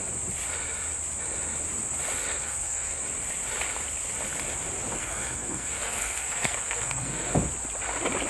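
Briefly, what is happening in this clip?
Steady high-pitched insect chorus from the creek-side bush, with a few soft knocks and splashes from a kayak paddle.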